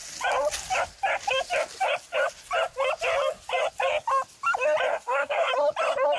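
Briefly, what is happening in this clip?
Beagles baying on a rabbit's scent trail.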